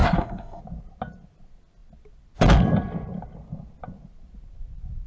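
Two blasts from a Weatherby Element 12-gauge semi-automatic shotgun firing at doves, about three seconds apart, each a sharp crack that dies away over a fraction of a second. The first report is doubled and runs on longer. Both are heard very close and clipped, from a camera on the gun barrel.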